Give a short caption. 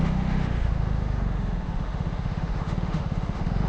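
Motorcycle engine running as the bike is ridden, its pitch shifting a few times with the throttle, under a steady rush of noise.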